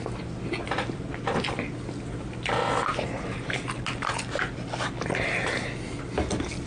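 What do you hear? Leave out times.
A man chewing a mouthful of steak burger close to the microphone.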